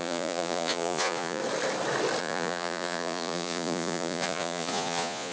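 Skateboard wheels rolling steadily over smooth concrete, a continuous rushing noise, with a few sharp clacks scattered through it.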